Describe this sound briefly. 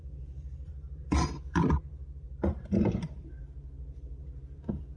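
A string of short, separate knocks and clinks from a clip-top glass jar with a bamboo lid being handled by hand.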